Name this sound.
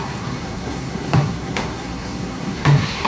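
percussion effect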